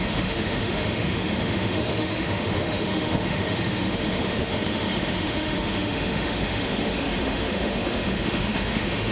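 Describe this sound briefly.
Freight train running along the line, heard from on board a car: a loud, steady rumble and roar of steel wheels on rail.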